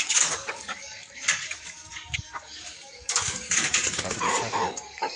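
Chicken clucking, a few short calls about two-thirds of the way in, among scuffing and rustling noises.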